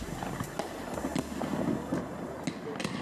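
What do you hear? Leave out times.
Fireworks display at close range.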